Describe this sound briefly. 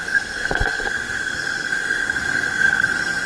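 Ride noise from a bicycle carrying the camera, rolling over city asphalt: a steady whine underneath.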